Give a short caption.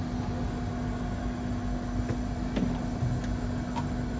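Steady electrical hum with a fan-like hiss from running bench equipment.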